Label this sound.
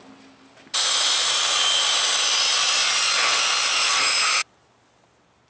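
circular saw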